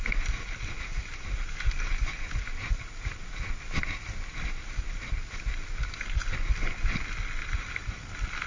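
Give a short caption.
Mountain bike rolling fast over a dirt trail: tyre noise and wind rushing on the microphone, with several sharp knocks and rattles of the bike over bumps.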